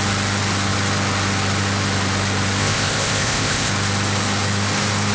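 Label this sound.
lawn mower engine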